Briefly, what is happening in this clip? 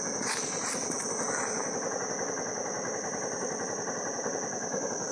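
Night insects, crickets or similar, trilling in a continuous high-pitched chorus over a steady low background hiss.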